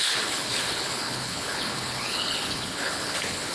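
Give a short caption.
Footsteps scuffing on a gritty, bare concrete floor, about six irregular steps, over a faint steady background hiss with a thin high tone.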